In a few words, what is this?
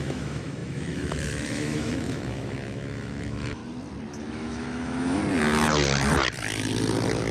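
motorcycle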